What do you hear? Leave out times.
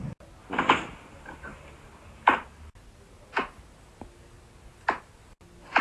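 Neck joints cracking as the chin is pushed sideways by hand.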